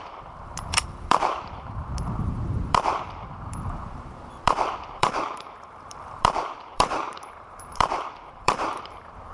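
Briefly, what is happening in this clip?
Handgun shots, about fifteen at uneven intervals, some in quick pairs, each sharp crack trailing off in a brief echo.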